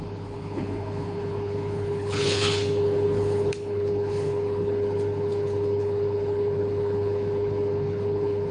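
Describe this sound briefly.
A steady machine hum with a constant tone.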